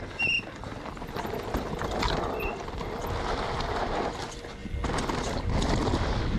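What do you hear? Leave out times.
A downhill mountain bike ridden fast over loose shale and gravel: tyres crunching over the stones and the bike rattling over the bumps, with wind rushing over the camera microphone.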